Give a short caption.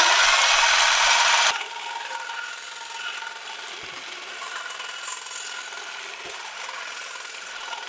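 Reciprocating saw cutting through a rusted steel shock-mount stud on an axle bracket. It starts with a few short bursts of the saw.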